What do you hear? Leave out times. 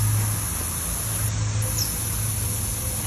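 Steady hiss of water spraying over a garden lawn, with a low steady hum underneath.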